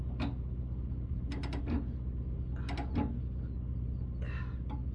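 Ratchet chain binder being cranked to tighten a load-securing chain: sharp ratchet clicks about a second apart, some in quick runs of three or four. A steady low hum runs underneath.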